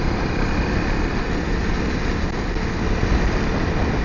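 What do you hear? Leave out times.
Off-road motorcycle engine running at a steady cruise while ridden, mixed with wind and road noise.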